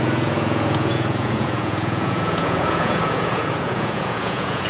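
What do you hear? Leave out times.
Plastic side fairing panels of a Kawasaki motorcycle being handled and pressed into place by hand, with a few sharp clicks, over a steady low hum.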